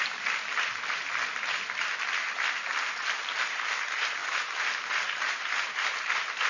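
A large audience applauding, many hands clapping steadily and densely without a break.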